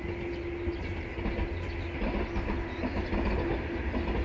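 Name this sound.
train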